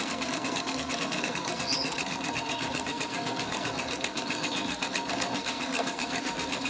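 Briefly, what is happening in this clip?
Embroidery machine stitching continuously at speed: a fast, even needle rhythm over a steady motor whine that wavers slightly in pitch.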